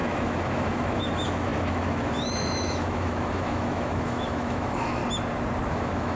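Distant rumble of a 14 series passenger train hauled by an EF65 electric locomotive, easing off as it pulls away. Birds call over it: a few short high chirps and one longer call about two and a half seconds in.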